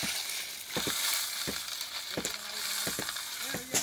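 Crushed stone aggregate being poured from sacks and a steel pan onto a gravel pile: a steady rushing hiss of stones, with several short clattering knocks.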